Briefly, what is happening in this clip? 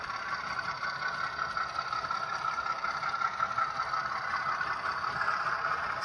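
A model railway sound decoder playing a six-cylinder Alco diesel engine sound through the small speaker of a Dutch NS 2200-class model locomotive as it hauls freight wagons.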